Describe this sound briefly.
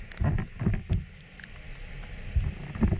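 Kymco Like 125 scooter riding on a wet road.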